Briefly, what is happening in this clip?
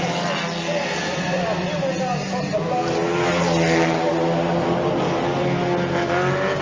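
Banger racing cars' engines running hard as they race round a dirt oval, the engine note rising and falling as the drivers accelerate.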